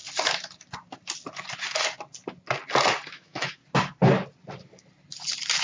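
Trading-card box and pack wrappers being handled and opened by hand: a run of crinkling, tearing rustles with a few sharp knocks, the loudest a little past halfway, and a longer crinkling stretch near the end as a pack is torn open.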